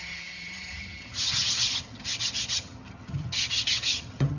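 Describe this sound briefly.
A Ridgid random orbital sander with a dust-extraction hose runs steadily on an MDF cube, smoothing dried wood putty.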